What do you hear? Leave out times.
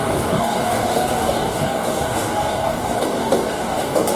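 Electric train running on the station tracks.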